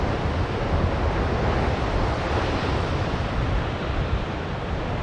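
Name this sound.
ocean waves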